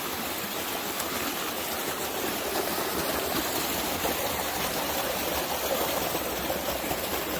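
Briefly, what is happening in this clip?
Creek water rushing steadily down a small cascade over sandstone boulders, with faint splashes now and then as the hiker wades through the stream.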